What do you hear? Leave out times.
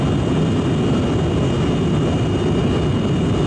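Cabin noise of an ATR 42-600 twin turboprop in flight, descending toward landing: a steady, unchanging drone from the propellers and engines, with a thin constant whine above it.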